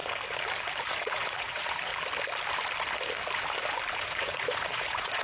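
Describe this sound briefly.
Mountain valley stream running steadily, a dense, unbroken trickling and splashing of water.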